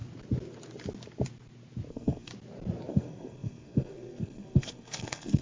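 A man's heartbeat, picked up by a body-worn microphone pressed between his chest and the bed as he lies face down: low, muffled thumps a little over one a second, with faint rustling clicks.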